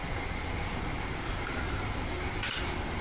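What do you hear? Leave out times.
Cummins Onan RV generator being primed from its remote panel.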